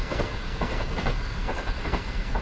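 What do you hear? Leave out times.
A train running along the track: a loud, continuous rumble with a fast, irregular clatter of wheels over the rails.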